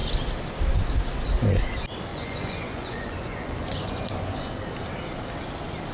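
Low buffeting on the microphone that cuts off abruptly about one and a half seconds in, then a steady outdoor background of small birds chirping, with one sharp click about four seconds in.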